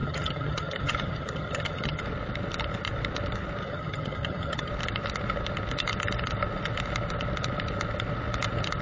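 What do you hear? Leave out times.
Motorcycle riding at a steady speed: the engine and road noise hold an even drone with a constant whine, overlaid by frequent irregular clicks and rattles.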